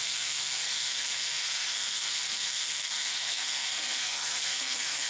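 Chopped onions and tomatoes frying in hot oil in a kadai, a steady sizzling hiss at an even level as they are sautéed.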